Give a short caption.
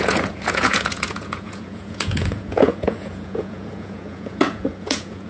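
Hard plastic toy doctor-kit pieces and their plastic carry case clattering and clicking as they are handled.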